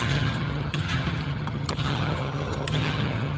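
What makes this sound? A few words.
basketball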